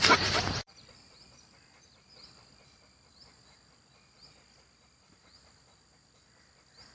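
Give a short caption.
A dog panting close to the microphone in quick, rhythmic breaths.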